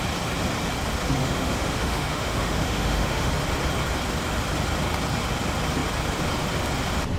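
Steady low mechanical hum of running machinery with a constant hiss above it; near the end the hiss drops away suddenly while the hum carries on.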